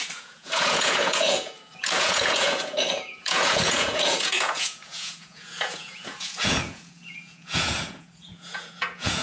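Recoil pull-starter on a mini bike's small single-cylinder engine, yanked three times hard, each pull about a second long, then three shorter, weaker pulls near the end. The engine turns over but does not run: the spark plug is out and grounded to check for spark.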